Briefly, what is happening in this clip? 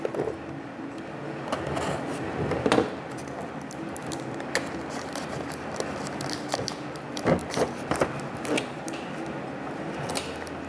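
Unboxing by hand: a small cardboard toy box being opened and its plastic-wrapped diecast model slid out, giving an irregular run of cardboard scrapes, clicks, rustles and crinkles of plastic wrap.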